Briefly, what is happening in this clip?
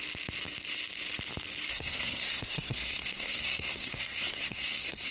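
Stick-welding (SMAW) arc burning on a 3.2 mm LB-52U low-hydrogen electrode: a steady hiss with frequent sharp crackles and pops.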